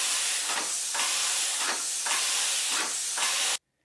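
Homemade compressed-air piston engine running at about 55 rpm: a loud hiss of air exhausting, swelling in regular pulses with each stroke. It cuts off abruptly near the end.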